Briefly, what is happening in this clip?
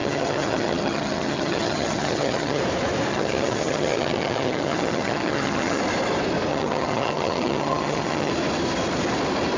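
Freight train cars (tank cars, covered hoppers, gondolas, boxcars) rolling past close by, a steady din of steel wheels on the rails.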